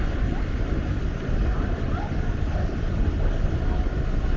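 Steady low rumble of city street noise: traffic with wind buffeting the microphone.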